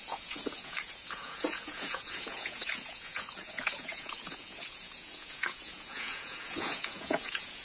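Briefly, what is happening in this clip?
A man eating pig trotter by hand: wet chewing and lip-smacking with frequent short clicks and smacks, over a steady high hiss.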